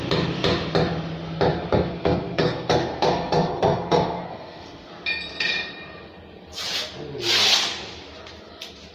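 A hammer beats steadily on a hand tool held against a tiled wall, about three blows a second, and stops about four seconds in. A short clink follows, then two short scraping sounds, the second the loudest.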